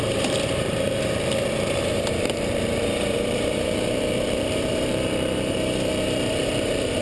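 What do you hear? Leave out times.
2014 Yamaha Grizzly ATV's engine running steadily as it is ridden along a dirt trail, its pitch rising and falling gently with the throttle.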